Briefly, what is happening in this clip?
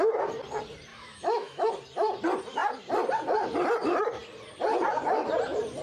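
A pack of dogs and puppies barking together.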